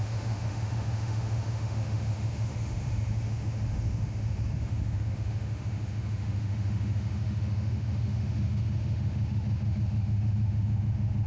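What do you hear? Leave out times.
1970 Pontiac GTO's 455 cubic-inch V8 idling steadily, with an even pulse from the firing.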